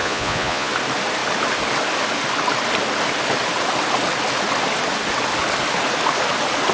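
Steady rushing of water from a rocky creek and waterfall.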